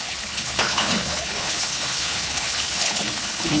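Liver pieces and sliced hot green peppers sizzling in oil in a frying pan, with a steady hiss, while a wooden spatula stirs them and knocks against the pan a few times, once sharply about a second in. The liver has just gone into the hot pan and is being seared until it only changes colour.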